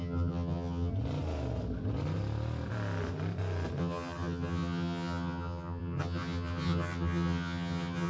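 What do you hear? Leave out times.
1977 Chrysler New Yorker's 7.2-litre V8 revved repeatedly while standing.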